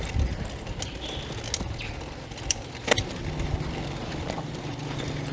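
Bicycle rolling over a rutted dirt road: a low rumble under irregular sharp clicks and rattles as the bike jolts over bumps. About halfway through, a steady low engine hum sets in.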